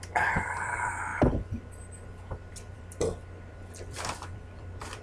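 A glass beer bottle scrapes on a hard surface for about a second and is set down with a knock. A few short rustles and clicks follow as a bag of Cheetos Crunchy is handled.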